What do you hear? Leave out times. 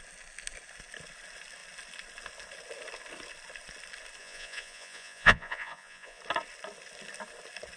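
Underwater ambience heard through a camera's waterproof housing: a muffled, steady water noise with scattered faint clicks and a few sharp knocks.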